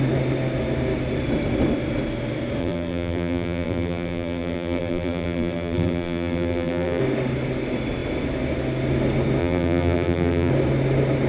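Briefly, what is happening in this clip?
Toyota truck driving at speed: steady engine and tyre noise on the road. The engine note swells and holds.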